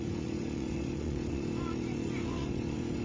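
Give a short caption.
Small motorcycle engine running steadily at cruising speed, a constant low hum with no change in pace.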